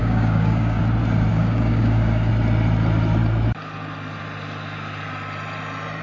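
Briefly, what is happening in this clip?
Small tracked rice combine harvesters, a Kubota DC70 among them, running steadily while cutting rice.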